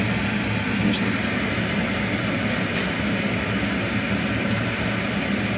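Steady low hum and hiss of kitchen background noise, with a few faint clicks.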